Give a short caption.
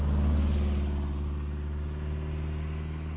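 Historic rally cars passing one after another at speed, their engines revving hard. The engine note rises as the cars accelerate and falls away as they go by.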